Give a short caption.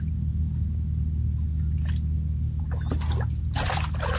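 Hands sloshing and splashing through shallow muddy water while groping for fish, in irregular short splashes.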